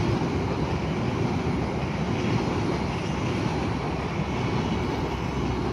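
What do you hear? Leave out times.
Level-crossing warning alarm chiming in two alternating tones.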